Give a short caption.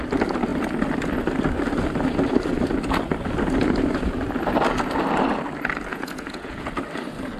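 Mountain bike descending a rough, stony dirt trail at speed: tyres crunching and rattling over rocks and frozen ground, with frequent sharp knocks and clatter from the bike over a steady rushing noise.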